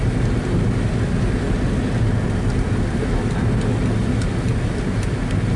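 Steady low rumble of a car driving on a wet road in rain, heard from inside the cabin, with tyre hiss and a few faint ticks of raindrops on the windscreen.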